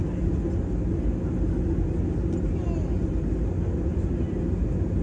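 Steady low rumble of an airliner's engines and rushing air, heard inside the passenger cabin during the descent.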